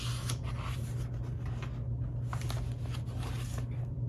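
Paper pages of a handmade junk journal being turned and handled: a rustle as a page turns right at the start, then a few light paper ticks and rubs. A steady low hum runs underneath.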